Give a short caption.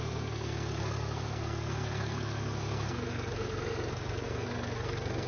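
Diesel tractor engine running steadily.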